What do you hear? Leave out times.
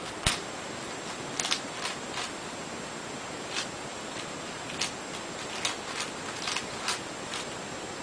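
Plastic Cube4You 3x3x7 cuboid puzzle clicking as its layers are turned by hand: irregular light clicks, some in quick runs.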